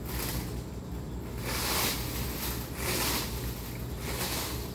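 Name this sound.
rake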